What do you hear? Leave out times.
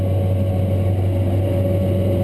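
Diesel engine of a Cat MT765C track tractor droning steadily under load, heard inside its cab, with a strong low hum and a steady higher tone over it.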